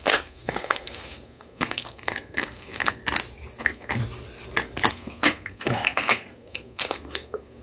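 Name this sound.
pill bottle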